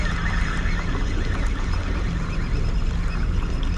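Steady wind rumble on the microphone, with light, irregular ticks over a higher hiss.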